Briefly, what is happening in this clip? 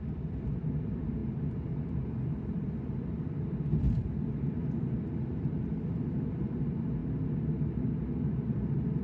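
A car driving along a city road: a steady low rumble of engine and tyre noise.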